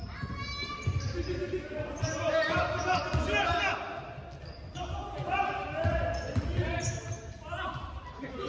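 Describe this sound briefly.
Basketball bouncing on a sports-hall floor during play, echoing in the large hall, with players' voices calling out throughout.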